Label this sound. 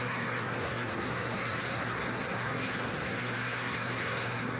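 shower water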